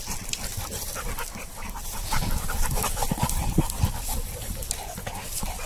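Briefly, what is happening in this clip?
Dogs panting hard while playing with and mouthing a soccer ball, with scattered short knocks and rustles.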